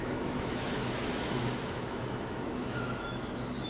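Sydney Trains Millennium (M-set) electric train standing at the platform with a steady low hum. A burst of hiss comes about half a second in and lasts about a second, and brief high-pitched squeals come near the end.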